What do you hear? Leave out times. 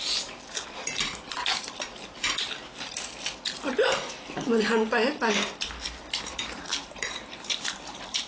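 Metal forks clinking and scraping on ceramic plates in many quick, irregular clicks as several people eat noodles.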